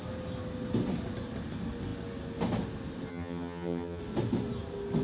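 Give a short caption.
Nankai 1000 series electric train heard from the cab, its traction motor whine falling steadily in pitch as it slows into a station. Steady running noise, with several sharp wheel clacks over rail joints and points.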